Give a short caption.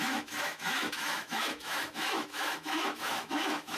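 Rusty old crosscut panel saw cutting by hand through a pallet board.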